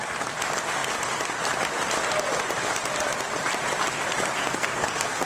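Audience applauding, a steady mass of clapping that fills the pause in the speech.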